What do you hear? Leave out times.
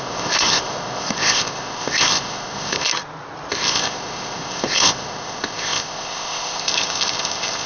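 A large knife slicing a smoked kiełbasa into rounds on a wooden cutting board.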